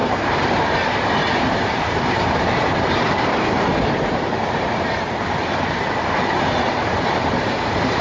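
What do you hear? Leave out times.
WAP-7 electric locomotive sounding its horn.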